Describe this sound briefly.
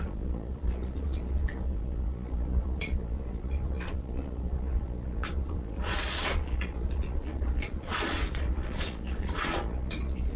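A person eating: irregular small clicks of chewing and of utensils against dishes.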